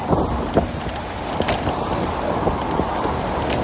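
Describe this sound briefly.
Bicycle ride along a brick-paved cycle lane beside slow car traffic: wind noise on the handlebar microphone and the noise of the cars, with frequent light clicks and rattles from the bike over the paving.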